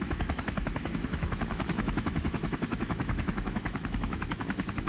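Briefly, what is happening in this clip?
DJI Phantom quadcopter's propellers and motors in flight, picked up by the onboard camera as a steady, fast buzz with wind buffeting.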